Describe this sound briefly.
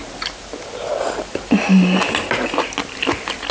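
Close-miked chewing of razor clams in fermented-fish sauce: wet mouth sounds and many small crunchy clicks as the clam meat is bitten and worked.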